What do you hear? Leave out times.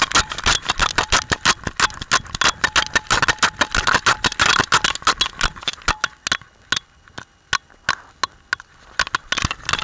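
Handling noise from a camera worn by a Jack Russell terrier: dense, irregular knocking, rattling and scraping as the housing bumps and rubs against the dog's fur and collar while it moves, with grass brushing past.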